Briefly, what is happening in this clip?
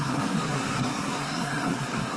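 A car's driving noise heard from inside the cabin, sped up about sixfold.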